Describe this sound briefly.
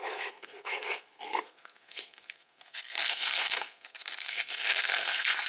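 Paper wrapping rustling, crinkling and tearing as it is unwrapped by hand from a hand coffee grinder's wooden body, in irregular bursts.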